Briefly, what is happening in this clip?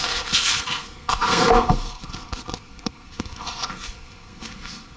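Rustling and light clicks of things being handled.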